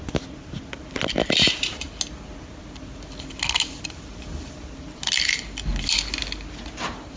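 Small plastic-and-metal clicks and clatters of a hotel key card and its holder being handled at a room door. They come in several short bursts, the sharpest about a second in and about five and a half seconds in.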